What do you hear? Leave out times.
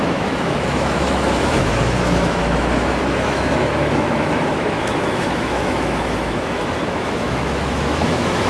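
Steady street traffic and road noise heard while riding an electric bike along a city bike lane.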